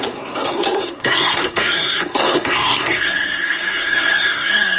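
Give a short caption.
Alps MD-5000 printer's mechanism running its reset cycle after its cover has been opened: a series of clicks and clunks with short, stepped motor whines.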